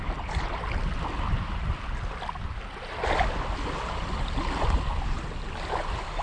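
Small wind-driven waves lapping at a gravel shoreline, with wind rumbling on the microphone.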